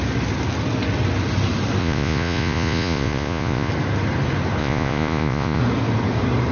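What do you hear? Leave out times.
A metal ladle clanking and scraping against a wok while rice vermicelli is stir-fried, in quick runs of strikes, over the steady roar of a gas wok burner.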